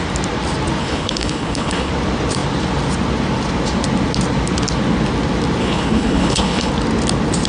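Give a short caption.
Origami paper crinkling and rustling under the fingers as it is folded and creased.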